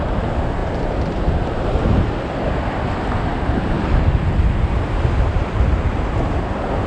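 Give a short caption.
Ocean surf breaking and washing up a sandy beach, swelling and easing as each wave comes in, with wind buffeting the microphone.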